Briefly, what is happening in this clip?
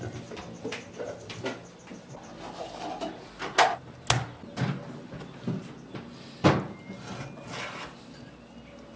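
A large kitchen knife cutting raw beef on a wooden cutting board: irregular knocks of the blade on the wood, with scraping and rubbing between them.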